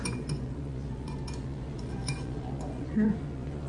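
A metal utensil clinking lightly against a bowl a few times, in short separate clicks, while noodles are scooped up.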